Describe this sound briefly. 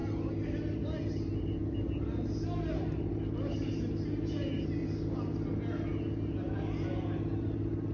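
Tuned car engines held at high, steady revs in a rev battle.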